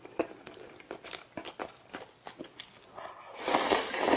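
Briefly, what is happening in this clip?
Close-miked eating.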